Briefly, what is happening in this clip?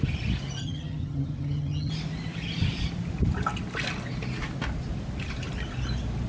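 Handling noise as a fish is landed by hand on light spinning gear: a few dull thumps and knocks, over a steady low wind rumble on the microphone, with faint splashing of water.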